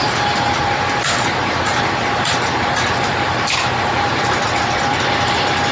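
Pencil drawing on paper: four faint, irregularly spaced taps as the tip touches down, over a faint steady hum.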